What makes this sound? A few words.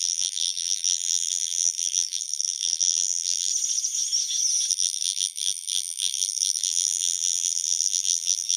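bird call recording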